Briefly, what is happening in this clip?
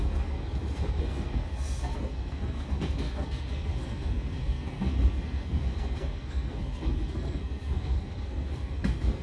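JR Kyushu KiHa 147 diesel railcar under way, heard from inside the carriage: a steady deep rumble of engine and running gear, with wheels clicking over rail joints.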